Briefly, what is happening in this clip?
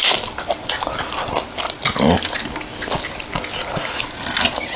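Close-miked eating by hand: chewing and crunching, with many short sharp mouth clicks and smacks.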